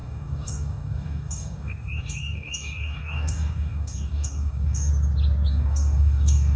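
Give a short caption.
Songbirds chirping outdoors.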